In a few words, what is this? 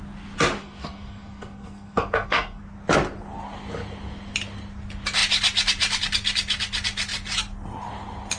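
power drill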